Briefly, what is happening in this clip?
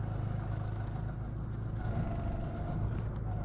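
Small petrol go-kart engines running: a steady low drone.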